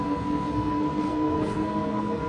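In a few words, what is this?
freight train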